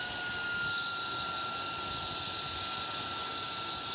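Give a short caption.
Twin-turbine MD 902 Explorer air ambulance helicopter running up on the ground.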